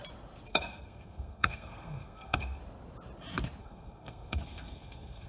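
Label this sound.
metal impact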